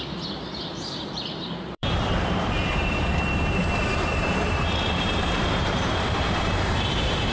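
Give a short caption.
Park ambience fading in: birds chirping over a low hum of distant traffic.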